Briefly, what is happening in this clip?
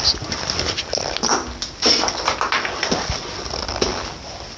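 Footsteps crunching and scraping over debris on a basement floor, with irregular sharp clicks and knocks.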